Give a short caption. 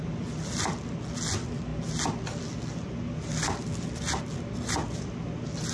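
Knife chopping green onion tops on a wooden cutting board.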